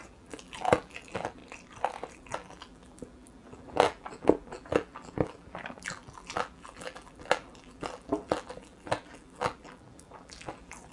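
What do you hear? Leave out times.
Close-miked biting and chewing of grilled chicken drumsticks in a sticky dark glaze: wet mouth smacks and crunches.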